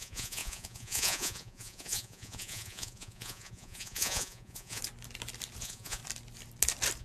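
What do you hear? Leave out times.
Foil trading-card pack wrappers being torn open and crinkled in the hands, with cards handled and stacked: an irregular run of crackling bursts over a steady low hum.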